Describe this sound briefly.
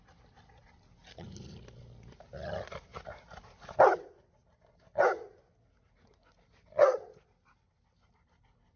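Large dogs playing and scuffling together on grass, with low, scattered sounds of their play.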